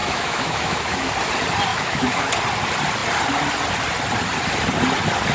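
Steady rushing of water and air from a moving open river cruise boat.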